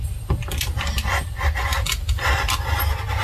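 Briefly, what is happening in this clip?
Rotary cutter rolling through layered fabric on a cutting mat: a faint scratchy cutting sound with scattered small clicks and taps.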